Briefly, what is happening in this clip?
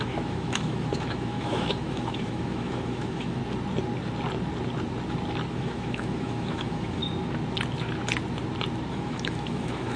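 Close-miked mouth sounds of a person chewing a bite of consommé-dipped birria pizza, with irregular wet clicks and smacks.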